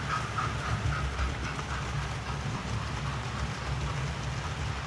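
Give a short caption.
Model railway trains running on the track: a steady low rumble of wheels and motors.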